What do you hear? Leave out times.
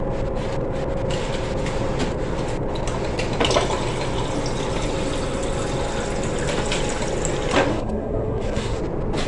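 Hands digging through the loose, dry filling of a plastic bowl: a steady pouring rustle with many small clicks, over a steady hum.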